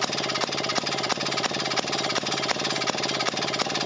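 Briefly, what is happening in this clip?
1934 Maytag Model 92 Multimotor single-cylinder two-stroke engine running steadily with an even, fast firing beat. It is running a little too fast because its governor still needs adjusting.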